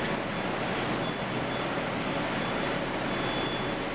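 Steady, even rumble and hiss of a metro station platform as an 81-760 'Oka' subway train stands with its doors open.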